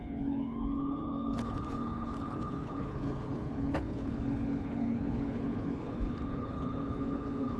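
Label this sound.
siren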